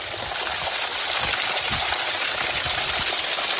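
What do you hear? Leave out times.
Small waterfall spilling down a rock face.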